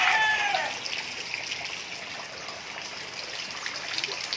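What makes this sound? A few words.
rooster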